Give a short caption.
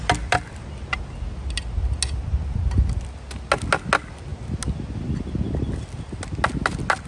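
Flat screwdriver tapping and clicking against the rusty steel retaining ring that holds the felt pad in an old Robbins & Meyers fan motor, while the ring is probed for its break.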